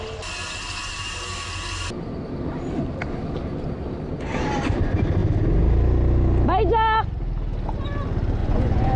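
Hot dogs sizzling in oil in a frying pan for about two seconds, cut off abruptly. About five and a half seconds in, a scooter engine starts and idles with a low rumble, and a voice speaks briefly over it.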